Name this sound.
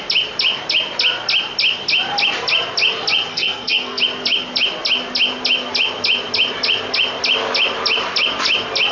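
bird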